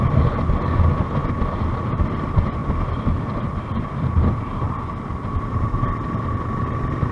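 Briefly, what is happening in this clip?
Motorcycle engine running at a steady cruise with road and wind rumble, heard from the rider's own bike, with a steady high whine on top.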